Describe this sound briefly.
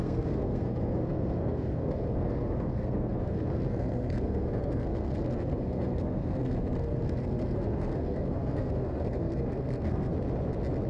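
Motorcycle cruising at steady road speed: engine and road noise mixed with loud, steady wind buffeting on the microphone.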